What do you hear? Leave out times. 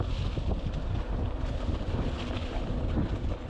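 Wind buffeting a GoPro's microphone as a mountain bike rides a dirt single track, with a steady low rumble of the tyres on the ground and many small rattles and knocks from the bike.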